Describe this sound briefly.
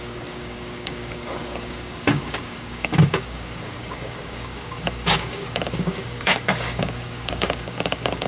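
Scattered light clicks and taps with a few duller knocks, over a faint steady hum: handling noise of a handheld camera being moved around a sailboat's cabin.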